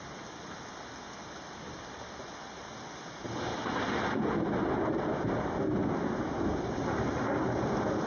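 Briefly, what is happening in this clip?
Thunder over steady rain.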